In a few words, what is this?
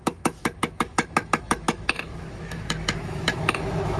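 hammer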